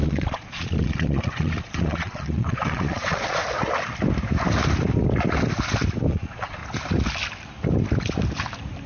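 Bare feet wading through shallow muddy water, with irregular sloshing and splashing steps, and wind buffeting the microphone.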